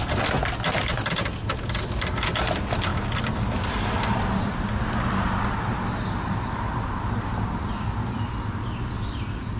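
A quick run of sharp clicks and rattles lasting about three seconds, then a steady low background with faint bird chirps near the end.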